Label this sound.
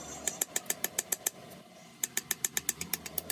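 machine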